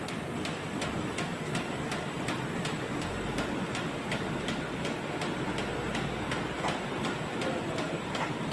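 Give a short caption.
CHM-1400 four-reel paper sheeter running steadily, sheeting 65 gsm offset paper: a continuous mechanical noise with a fast, regular clicking through it.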